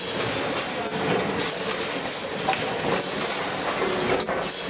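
Vertical packaging machine running: steady mechanical clatter with a few sharp clacks. A thin high whine comes in about four seconds in.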